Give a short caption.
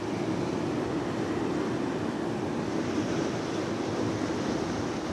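Muddy floodwater torrent rushing down a rocky channel: a steady, unbroken rush of water noise.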